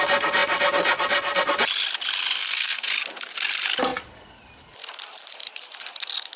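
Hand saw cutting a notch into a wooden post, with rapid rasping strokes. The strokes stop briefly about four seconds in and then start again.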